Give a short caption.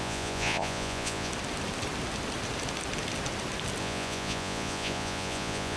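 Underwater ambient noise.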